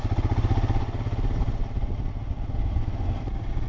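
Royal Enfield Himalayan motorcycle's single-cylinder engine running steadily while being ridden, a rapid even low pulsing.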